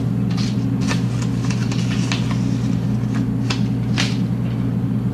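Paper rustling and crinkling in short, irregular bits as cut-out paper shapes are picked up, folded over and stacked, over a steady low hum.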